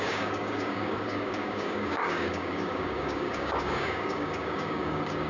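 Kitchen knife slicing carrots on the bias on a wooden cutting board: two sharp knocks of the blade meeting the board, about two and three and a half seconds in, over a steady faint hum.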